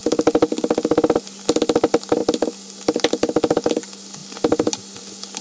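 Metal meat mallet tapping fish fillets on a plastic cutting board to flatten them, in quick bursts of rapid taps, three runs of about a second each and a short one near the end.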